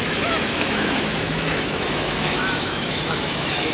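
Steady outdoor background noise with a faint murmur of distant voices and a few faint, short calls, once about half a second in and again near three seconds in.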